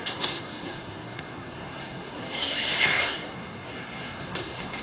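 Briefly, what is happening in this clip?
Small plastic clothespin clattering on a concrete floor as a kitten bats it about.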